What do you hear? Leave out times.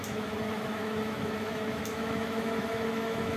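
Homemade drum air cooler's fan motor running with a steady hum, speeding up as its speed regulator knob is turned through its steps.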